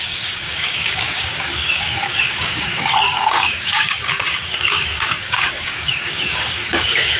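EM4 liquid poured from a plastic bottle into a cut-off plastic bottle cup of molasses: a steady trickling splash, with scattered short clicks.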